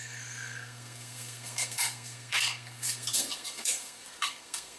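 A measuring spoon clinking and tapping as baking powder is measured out: a string of sharp clicks. Under it runs a steady low hum that stops about three and a half seconds in.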